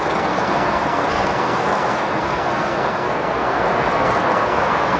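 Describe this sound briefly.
A steady, even rushing background noise.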